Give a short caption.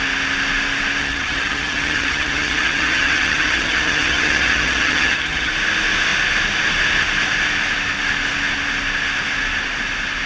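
Kawasaki Ninja 636 inline-four engine running at a fairly steady pitch under the ride, with an even rush of air noise.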